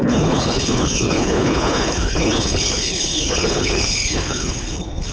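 Wind buffeting the microphone, with a fishing reel whining high above it from about half a second in until near the end, its pitch rising and falling, while a hooked fish is played from the shore.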